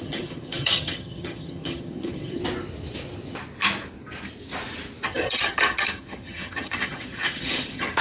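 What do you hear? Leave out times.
Metal clinks and knocks of an open-end spanner against the rusty axle nut, fork end and steel spokes of an old bicycle's front wheel.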